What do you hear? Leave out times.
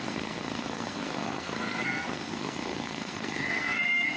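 Kitten purring, a steady low rumble.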